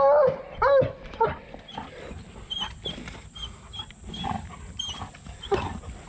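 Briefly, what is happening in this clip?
Tracking dog yelping excitedly as it worries a downed buck.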